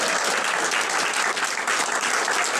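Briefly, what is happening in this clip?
A roomful of people applauding: many hands clapping in a dense, steady stream.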